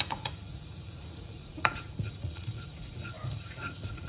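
Cumin seeds sizzling in hot ghee in a nonstick kadai, with scattered sharp pops and crackles as the seeds splutter; a wooden spatula stirs them near the end.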